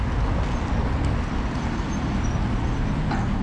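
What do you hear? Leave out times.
Street traffic and road noise heard from a moving bicycle, with a heavy steady low rumble and frequent short clicks and rattles.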